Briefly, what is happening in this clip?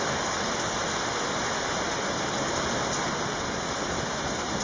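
Heavy rain pouring down in a thunderstorm: a steady, dense hiss with a few sharp drop hits standing out here and there.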